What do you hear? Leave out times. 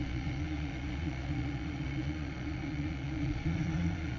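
Takeuchi TB175 excavator's diesel engine running steadily under working load with its hydraulics, heard from inside the cab.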